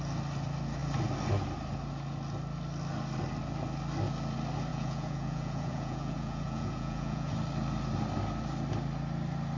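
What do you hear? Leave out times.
Meccanica Benassi Fox 110 4WD ride-on brush mower running steadily under load as it cuts through tall grass and brush.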